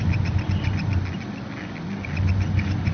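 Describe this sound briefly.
Baby Roborovski dwarf hamster chewing egg.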